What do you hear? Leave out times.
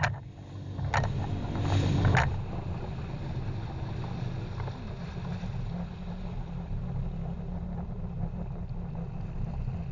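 Bass boat's outboard engine running fast through rough water.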